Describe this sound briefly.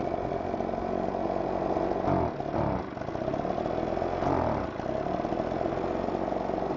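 Husqvarna 130BT backpack blower's two-stroke engine being pull-started.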